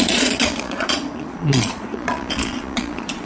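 Metal chopsticks and a spoon clicking and clinking against a stainless steel pot and a plate, with a sharp click at the very start, amid chewing while eating fish cakes.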